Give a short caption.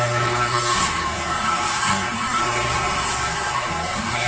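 Corded electric dog clippers running with a steady buzz as they shave a dog's coat.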